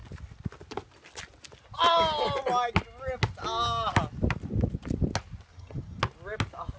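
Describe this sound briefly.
Small long-haired dog barking.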